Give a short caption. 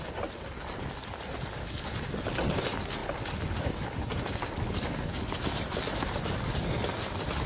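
Mongoose Tyax mountain bike rolling over a rough dirt track: tyres crunching on dry ground and leaves, with a steady patter of small rattles and clicks from the bike over the bumps.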